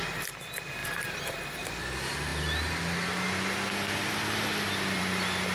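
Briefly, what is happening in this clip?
Diesel engine of an Iveco side-loader garbage truck as it approaches.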